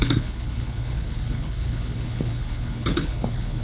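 Computer mouse button clicked twice, once just after the start and again about three seconds in, each click a quick pair of sharp ticks, over a faint steady low hum.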